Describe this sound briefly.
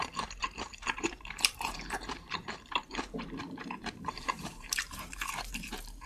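Close-miked chewing and biting. The eater crunches pieces of bell pepper and chews tomahawk steak, with many short crisp crunches in quick succession.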